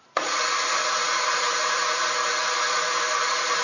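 Milling machine spindle running steadily with a prototype 3D-printed cutter mounted in it, not cutting: an even mechanical whir with a few held tones that starts abruptly about a third of a second in.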